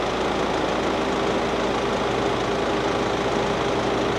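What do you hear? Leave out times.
Car engine idling steadily.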